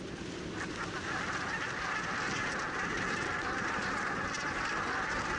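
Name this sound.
rushing noise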